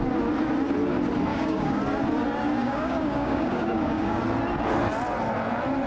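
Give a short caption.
Several Buggy 1600 class autocross buggies racing on a dirt track. Their engines rev up and down at once, in several overlapping pitches that rise and fall as they accelerate and shift.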